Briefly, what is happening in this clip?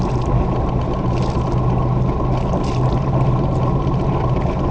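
Steady rush of wind on the camera microphone and water along the hull of a sailboat under way.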